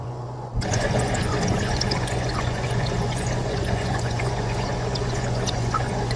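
Water trickling and bubbling, starting about a second in, over a low steady hum.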